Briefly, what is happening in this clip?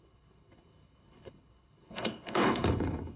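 A few light clicks of metal tooling being handled on an arbor press.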